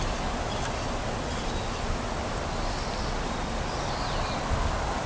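Outdoor garden ambience: a steady background hiss with a few faint high bird chirps partway through and the odd soft click.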